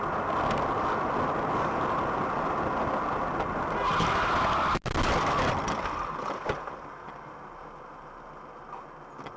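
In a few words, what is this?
car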